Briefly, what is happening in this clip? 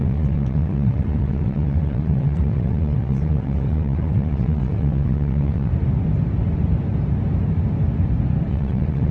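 Airliner cabin noise: the steady low rumble of jet engines and rushing air heard from inside the passenger cabin, with no change in pitch or level.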